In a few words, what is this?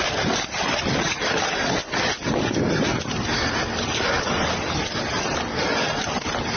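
police siren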